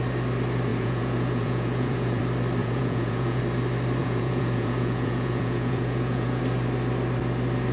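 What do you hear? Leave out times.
A steady low hum.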